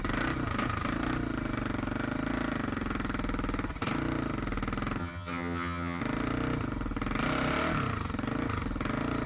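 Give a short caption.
Dirt bike engine, loud.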